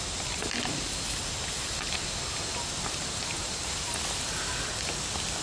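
Steady outdoor hiss with a brief crackle of rustling about a second in and a fainter tick at about two seconds, fitting a monkey moving through tall grass.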